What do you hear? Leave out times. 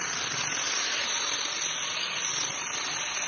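Angle grinder with an abrasive disc running against the steel of an axe head, a steady hissing whir of grinding.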